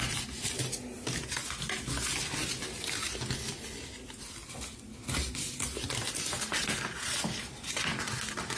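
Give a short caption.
Stiff cardstock being folded by hand along scored creases: irregular crinkling and rustling with small crisp crackles and clicks as the panels bend.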